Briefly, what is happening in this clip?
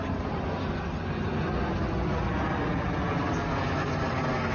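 An engine running steadily with a low pitched drone, growing gradually louder.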